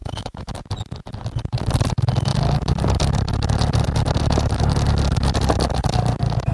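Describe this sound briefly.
Motorcycle engine running while riding, with wind buffeting the microphone.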